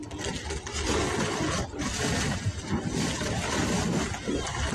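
Dry chopped wheat straw (tūṛī) and its sack rustling as the straw is shaken and poured out, in uneven bursts.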